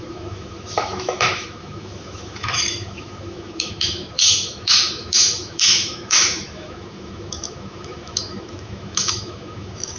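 An eggshell being tapped to crack a small hole in it: a quick run of about five sharp taps, about half a second apart, in the middle, with lighter clicks and handling before and after.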